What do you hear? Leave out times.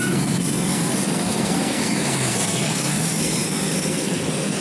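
Street traffic.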